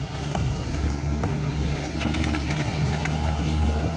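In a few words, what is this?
rumble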